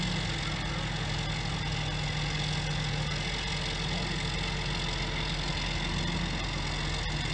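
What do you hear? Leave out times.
A crane's engine running steadily at a constant pitch while the crane holds a mast during stepping.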